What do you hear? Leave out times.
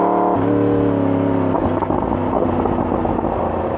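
Yamaha R1's inline-four engine through an Akrapovic full-system exhaust under riding load. The pitch climbs under acceleration and drops sharply at each gear change, several times over.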